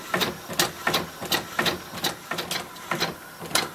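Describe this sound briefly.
Fischertechnik model Grasshopper half-beam engine running on compressed air.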